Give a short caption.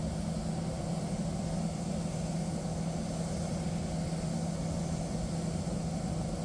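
Steady, loud drone of airliner jet engines on the apron during pushback, with a constant low hum under a broad rumble.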